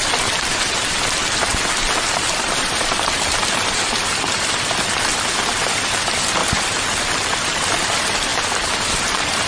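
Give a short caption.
Steady drizzle falling on wet stone paving, a dense even patter of small drops.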